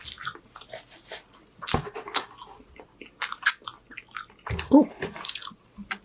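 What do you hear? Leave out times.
Close-up chewing and biting of syrup-dipped French toast, with many short wet mouth clicks.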